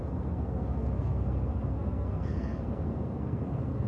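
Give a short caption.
Steady low rumble of the ro-ro cargo ship MV Eddystone under way at close range.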